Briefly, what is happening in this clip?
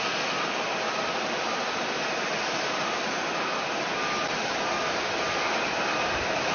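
Steady jet engine noise from aircraft idling and taxiing at an airport: an even rushing hiss with faint steady tones on top.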